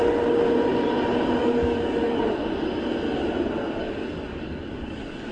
Sound effects > Vehicles
Tram00086251TramPassingBy
Audio of a tram passing nearby. Recording was taken during winter. Recorded at Tampere, Hervanta. The recording was done using the Rode VideoMic.
city, field-recording, tram, tramway, transportation, vehicle, winter